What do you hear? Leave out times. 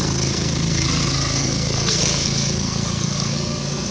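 A motor vehicle's engine running steadily.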